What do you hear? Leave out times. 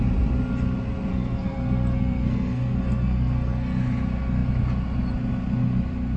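Tow truck running beside a Mercedes Sprinter van hooked to its wheel-lift: a steady mechanical rumble with faint steady whining tones.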